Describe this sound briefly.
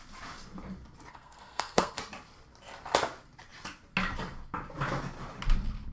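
Hands opening a cardboard trading-card box and handling its packaging: paper and cardboard rustling and crinkling, broken by several sharp knocks and taps.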